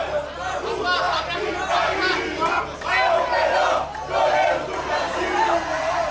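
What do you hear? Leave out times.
Crowd of football supporters shouting and cheering, many voices at once.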